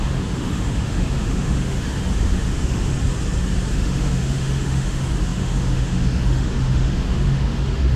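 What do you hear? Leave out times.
Engine noise in city street ambience: a steady low engine hum.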